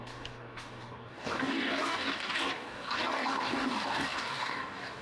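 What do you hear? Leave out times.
A toilet flushing.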